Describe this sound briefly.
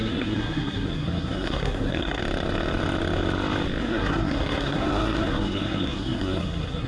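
Single-cylinder four-stroke trail motorcycle engine running under way, heard close up from the rider's helmet. Its pitch rises and falls with the throttle and drops suddenly a few times, over steady wind noise.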